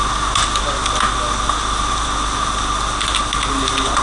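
Computer keyboard being typed on: a single keystroke about half a second in and another about a second in, then a quick run of keystrokes near the end, over a steady faint background hum.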